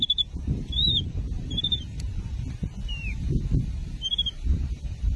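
Baby macaque giving short, high-pitched chirping squeaks, roughly one a second, each a quick rise and fall in pitch, over a low rumbling background.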